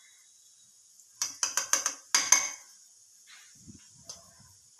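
Stainless steel grinder jar clattering and clicking as it is fitted onto a Pigeon mixer-grinder base: a quick cluster of sharp metal knocks about one and a half seconds in, then softer knocks about a second later. The motor is not running.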